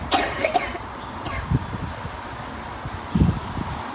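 A young child's short, breathy vocal sounds, coughs or squeals, in the first second and a half, followed by a few dull low thumps, the loudest near the end.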